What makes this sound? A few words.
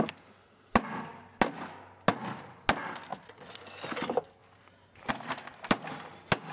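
hammer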